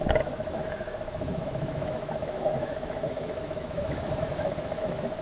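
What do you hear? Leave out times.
Muffled underwater noise picked up by a camera in its waterproof housing.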